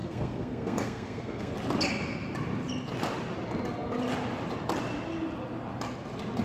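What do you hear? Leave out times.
A badminton shuttle-feeding machine firing shuttlecocks and a racket striking them back.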